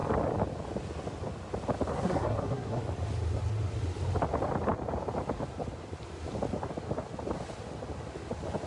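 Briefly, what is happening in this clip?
Wind buffeting the microphone on a moving small boat, rising and falling in gusts, over water rushing and splashing in the boat's wake. A low, steady hum of the boat's motor runs underneath.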